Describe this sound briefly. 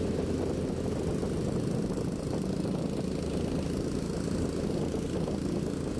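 Motorcycle engine running steadily under way, heard from the rider's own bike.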